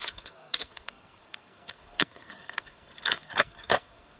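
Schrade folding shovel blade stabbing and scraping into dirt: a run of irregular short crunches and scrapes, the loudest a cluster about three to four seconds in.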